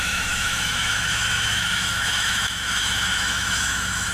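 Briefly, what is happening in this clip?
A gas torch burning against the steel rings and chain of a scallop dredge, giving a steady hiss over a low hum.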